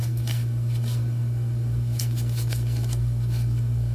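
Stack of Pokémon trading cards being fanned and slid apart in the hands: soft, faint card flicks and rustles every half second or so, over a steady low hum.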